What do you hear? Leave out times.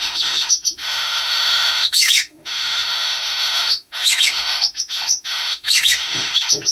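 Young pet parrots, a cockatiel and a red-rumped parrot, chirping in a cage in quick, repeated short calls.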